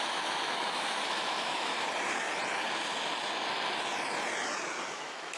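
Handheld gas torch flame hissing steadily while it melts aluminium filler rod onto a broken outboard skeg. Near the end there is a short click, and the hiss stops.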